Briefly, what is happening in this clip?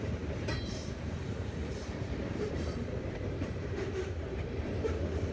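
CSX manifest freight train's cars (covered hoppers, tank cars and gondolas) rolling past at close range: a steady rumble with the clatter of the wheels over the rails.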